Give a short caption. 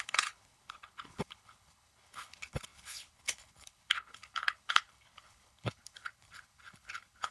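Small flat-blade screwdriver prying and scraping at a plastic charger case and its foil label, with scattered clicks and scratches.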